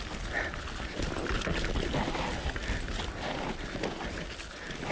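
Mountain bike descending a muddy trail: a rapid, irregular run of knocks and rattles from the bike over rough ground and tyres through mud, with a steady rumble of wind on the microphone.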